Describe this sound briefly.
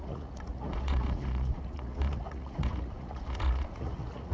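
Wind buffeting the microphone in uneven gusts, with water splashing against the hull of a small boat on choppy sea.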